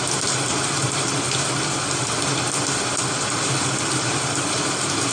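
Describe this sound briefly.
Ambient crackling wood-fire sound: a steady hiss with scattered sharp pops.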